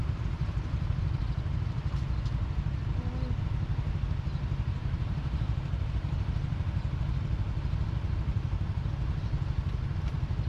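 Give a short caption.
Motorbike engines idling and running, a steady low rumble.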